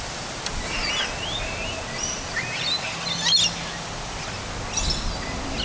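Wild birds chirping and whistling in short, scattered calls, over a low rumble of wind on the microphone.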